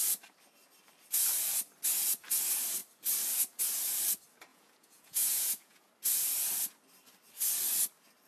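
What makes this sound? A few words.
spray gun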